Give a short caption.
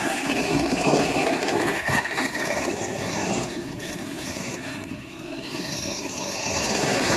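Traxxas X-Maxx radio-controlled monster trucks racing past, their electric motors whining up and down in pitch over the noise of tyres churning dirt.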